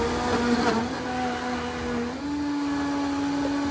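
Vitamix blender motor running at full speed, blending a thick green smoothie of kale, parsley, apple and banana with milk. It runs steadily with a rattle of chunks in the jar over the first second, and the motor's pitch steps up higher about two seconds in.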